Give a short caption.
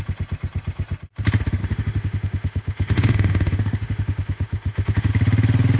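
Royal Enfield Meteor 350's single-cylinder engine running through its stock exhaust with the catalytic converter still fitted, a steady, even thump of firing pulses.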